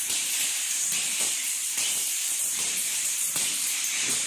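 Surul vaal, a flexible steel sword, whirling through the air in continuous spins: a steady hissing swish.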